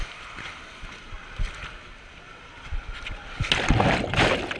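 Water rushing and sloshing as a rider slides down a water slide tube, ending in a loud splash into the pool about four seconds in.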